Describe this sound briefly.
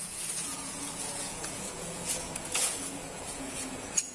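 A dove cooing, low short notes repeated again and again, with a few sharp clicks from hands binding the graft.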